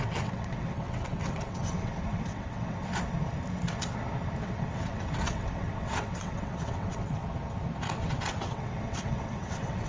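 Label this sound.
carving gouge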